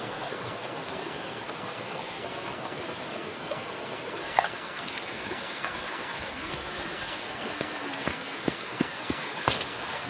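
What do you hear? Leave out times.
Shallow river rushing steadily over stones.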